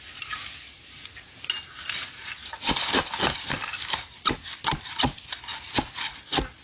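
Metal digging blade chopping into dry, root-filled earth to dig out wild yam tubers: about ten sharp, irregular strikes starting about two and a half seconds in, after a quieter start.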